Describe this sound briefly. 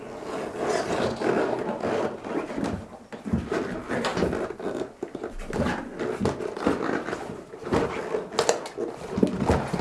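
Rubber wellington boots being pulled off and on: irregular rubbing and scraping of rubber, with scattered knocks of the soles on a tiled floor.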